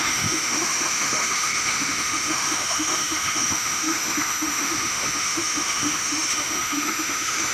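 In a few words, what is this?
stream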